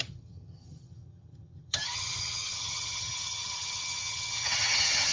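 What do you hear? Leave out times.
A few faint clicks.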